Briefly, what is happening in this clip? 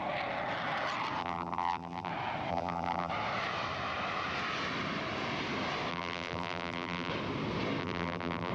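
Jet noise from a formation of Blue Angels F/A-18 Hornets, twin turbofans per jet, flying over: a loud, steady rushing roar with a sweeping, phasing whoosh as the jets pass.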